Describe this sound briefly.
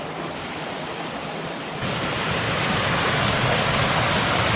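Rushing water in the mill race by the sluice gate.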